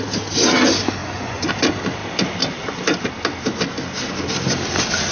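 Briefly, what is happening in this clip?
Screwdriver turning screws to fasten a licence plate onto a truck's front plate bracket, in several spells of quick clicking and scraping with short pauses between.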